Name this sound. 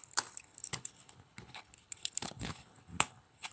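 rustling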